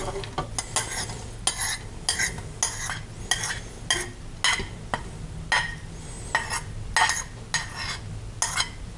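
A metal spoon scraping and tapping chopped onion and garlic off a plate into a stainless steel inner pot. It makes a run of sharp clinks and scrapes, about two a second.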